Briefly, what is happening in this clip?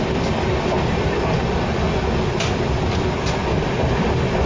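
Indian Railways passenger train running, heard from inside a coach: a steady rumble with a droning tone, and wheels clacking over rail joints.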